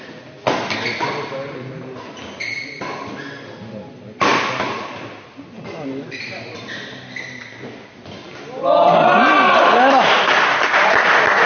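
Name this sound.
badminton rally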